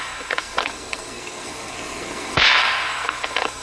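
.22 rifle shot about two and a half seconds in, a sharp crack with a short echoing tail, taken at a squirrel on a log. A few faint clicks come before and after it.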